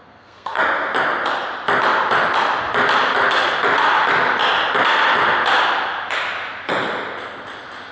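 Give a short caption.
A table tennis ball being hit back and forth: runs of sharp clicks of the celluloid-type ball on rubber paddles and on the table top during rallies, with short pauses between points. A broad noise rises and falls beneath the clicks.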